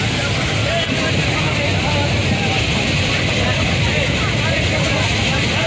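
Steady running noise of a moving passenger train heard from inside the carriage, with indistinct voices over it.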